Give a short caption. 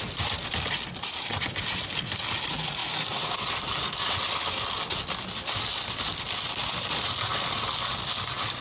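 Tissue paper crinkling and rustling as it is folded and pressed down by hand, a continuous run of small crackles.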